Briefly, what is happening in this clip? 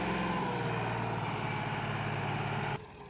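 Massey Ferguson 260 tractor's diesel engine running steadily.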